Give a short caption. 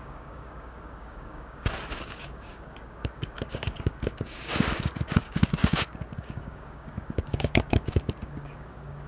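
Fast typing on a computer keyboard.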